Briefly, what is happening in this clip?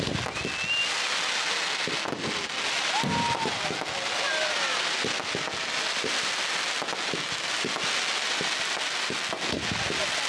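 Fireworks display: a dense, continuous crackle from crackling comets and stars.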